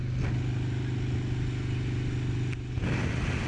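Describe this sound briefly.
Motorcycle engine running with a steady low hum.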